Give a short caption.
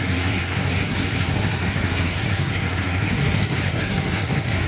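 Band sawmill running and its blade sawing lengthwise through a teak log: a steady machine noise over a low drive hum.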